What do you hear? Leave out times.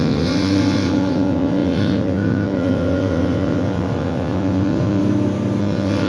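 Hydraulic excavator's diesel engine running steadily under load as the bucket digs and lifts wet clay, with a couple of short stretches of added hiss.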